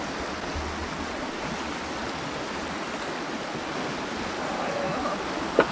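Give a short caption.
Steady rushing background noise.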